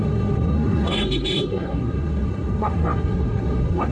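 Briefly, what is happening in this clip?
Busy road traffic: the steady engine rumble of cars and motorbikes.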